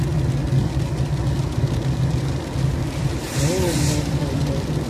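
Inside a moving car on a wet road, the engine and tyres give a steady low rumble. About three and a half seconds in, a windscreen wiper sweeps the glass with a brief swish.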